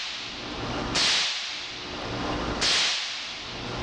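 Ruger 10/22 semi-automatic .22 LR rifle firing single aimed shots about every second and a half, each sharp crack followed by a short echo off the indoor range lane.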